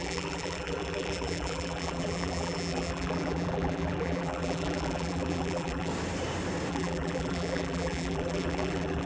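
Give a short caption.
Grain hopper wagons of a freight train rolling past on an elevated concrete bridge: a steady rumble of wheels on rail.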